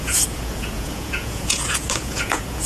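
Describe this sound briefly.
Tarot cards being handled on a table: scattered light clicks and taps as cards are picked up, slid and laid down.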